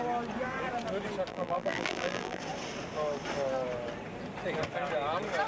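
People talking among themselves over steady wind noise on the microphone.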